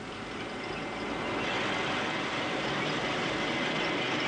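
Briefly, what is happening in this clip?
Road vehicle noise.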